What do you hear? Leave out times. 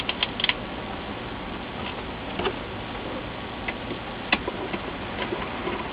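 Scattered light clicks and taps of small screws and sheet-metal monitor parts being handled during reassembly, over a faint steady room hiss.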